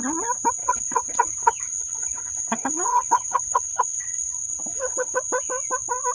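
Chickens clucking in three runs of quick, short clucks, about four or five a second, over a steady high-pitched whine.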